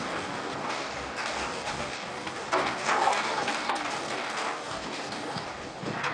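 Concrete and rubble crumbling and falling as a high-reach demolition excavator breaks down a concrete malting tower: a continuous hiss of falling debris that swells about three seconds in and again near the end.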